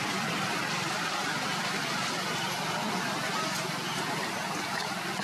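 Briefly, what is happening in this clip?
Steady outdoor background noise with a low hum and a few faint clicks.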